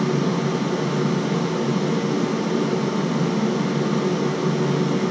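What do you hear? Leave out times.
Steady hum and hiss, even and unchanging, with a faint thin tone over it.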